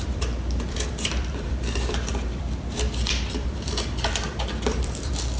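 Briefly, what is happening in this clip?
Scissors snipping cardboard: a series of short, sharp cuts at irregular intervals as small triangular notches are chopped out of the edge of a cardboard disc.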